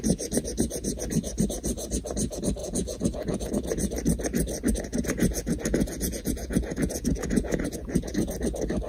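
Scratch-off lottery ticket's coating being scraped away with a hand-held disc in rapid back-and-forth strokes, stopping just before the end.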